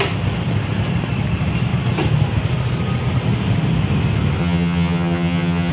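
A steady low motor rumble, with two faint clicks about half a second and two seconds in.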